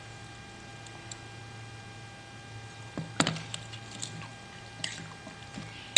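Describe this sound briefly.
Eating utensils clinking against a bowl of bakso with small wet stirring and eating noises: a few sharp clicks.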